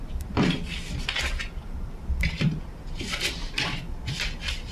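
Books and papers being handled and slid about on a wooden desk: irregular rustling and rubbing strokes with light knocks, the loudest knock a little over half a second in.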